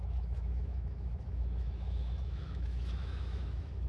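Volkswagen Fusca's air-cooled flat-four engine and road noise heard from inside the car while driving: a low, steady drone.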